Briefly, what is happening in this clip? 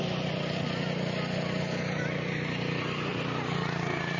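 A steady low engine drone under the chatter of a crowd of people.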